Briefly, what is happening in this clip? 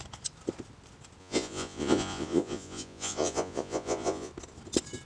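Hand work with a 6 mm Allen key on the bolts of a driveshaft center-support carrier: irregular metallic clicks, taps and scrapes as the key seats in the bolt heads and the carrier halves are fitted together.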